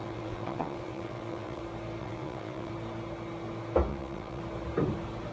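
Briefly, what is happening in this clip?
Steady mechanical hum with a constant tone, from a room air-conditioning unit.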